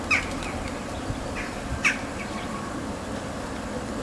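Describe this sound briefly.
Corvids calling: about four short, sharp calls spaced irregularly, over a steady low background rumble.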